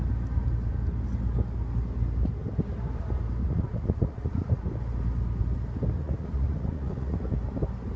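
Wind buffeting the microphone in irregular gusts over a steady low engine drone, from heavy machinery working a dockside lift.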